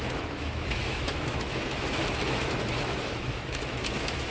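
Heavy thunderstorm rain pelting a car's roof and windshield, heard from inside the cabin, with scattered sharp drop ticks over the steady low rumble of the car driving.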